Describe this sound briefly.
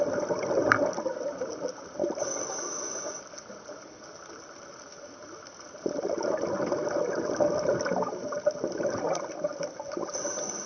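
Scuba diver breathing through a regulator underwater.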